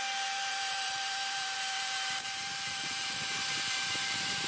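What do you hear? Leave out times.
A corded plunge router starts up with a quick rising whine and runs at a steady high pitch while cutting along the edge of a wooden board.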